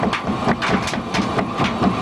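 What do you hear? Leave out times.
Bagasse briquette press running under load as it extrudes briquette rods: a steady mechanical rumble and hum with rapid, irregular clattering and knocking.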